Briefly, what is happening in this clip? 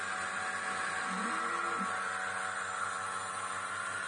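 Milking machine's belt-driven vacuum pump running steadily: a continuous mechanical hum with a fine, even pulse.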